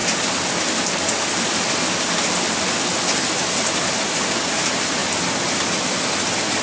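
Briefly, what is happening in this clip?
Steady rain falling: an even hiss, with scattered sharper ticks of drops striking close by.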